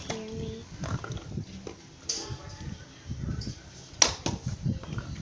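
A partly water-filled plastic bottle landing on concrete during bottle flips, giving several sharp knocks; the loudest comes about three and a half seconds in. Voices are heard faintly between the knocks.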